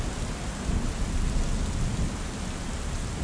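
Steady rain falling, an even hiss with a low, uneven rumble underneath.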